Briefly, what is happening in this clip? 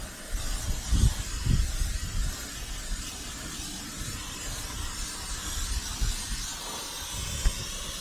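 Aerosol spray can of red paint hissing steadily as paint goes onto wooden boards.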